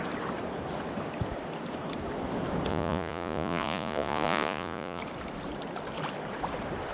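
Sea water washing and sloshing as small waves come into shallow water, with wind buffeting the microphone. A couple of brief knocks stand out, about one and a half seconds in and again near the middle.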